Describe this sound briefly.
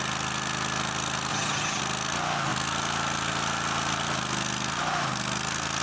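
Engine of a Boxer 530 mini loader running steadily while powering a backhoe attachment digging dirt. Its pitch sags briefly several times as the digging loads it, with short high whines now and then.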